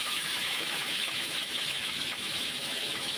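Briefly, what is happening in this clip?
Raw sea shrimp dropped into hot cooking oil in a wok and deep-frying.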